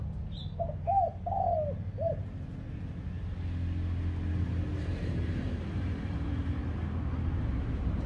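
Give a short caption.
Caged birds calling.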